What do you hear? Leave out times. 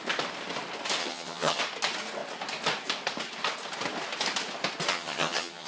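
Hail hitting the roof, heard from inside the attic under the roof deck: a dense, unbroken clatter of sharp impacts that keeps up throughout.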